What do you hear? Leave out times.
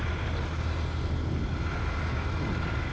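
Honda C90's small single-cylinder four-stroke engine running steadily under way on a dirt track.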